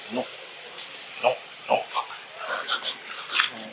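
A steady, high-pitched insect drone, with a handful of short, faint squeaks and clicks scattered through it.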